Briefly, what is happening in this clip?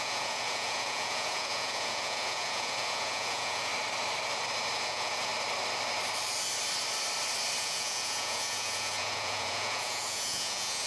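Circular saw mounted upside down as a makeshift table saw, running steadily while small pieces of hardwood are fed through the blade.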